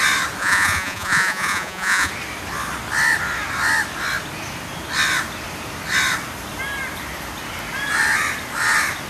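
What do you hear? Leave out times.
Ashy prinia calling: a long series of short, harsh repeated notes in bouts.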